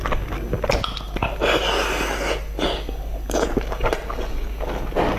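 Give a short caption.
Close-miked chewing of a soft boiled pork-and-chive dumpling: a steady run of quick wet mouth clicks and smacks.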